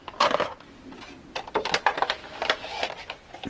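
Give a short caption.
Clear moulded plastic packaging tray crackling and clicking as a circuit board is pried out of its tight fit.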